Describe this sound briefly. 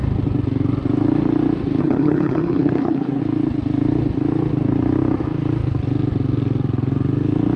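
Mini bike engine running under changing throttle as the bike rides a rough, rocky trail, with frequent clattering knocks from the bike over the rocks.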